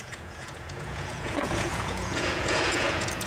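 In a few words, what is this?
bolt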